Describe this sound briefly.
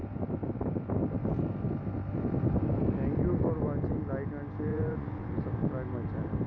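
Newly fitted three-phase compressor of an air-conditioner outdoor unit running under load, a steady low hum with rough mechanical noise over it.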